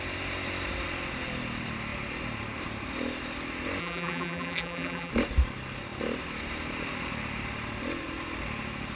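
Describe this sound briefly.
KTM 450 XC-W dirt bike's single-cylinder four-stroke engine running at changing revs while riding rough singletrack, with scattered knocks and clatter as the bike hits bumps.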